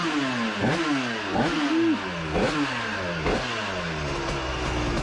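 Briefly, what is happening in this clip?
Two-stroke Derbi AM6 engine with a 100cc 2Fast kit, on a motorcycle making a full-throttle pull on a roller dyno to test ignition advance.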